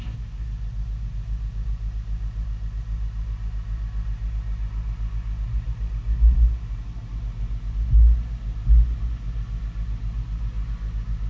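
A boat motor running steadily as a low drone that pulses several times a second. Three heavier low thumps come around the middle.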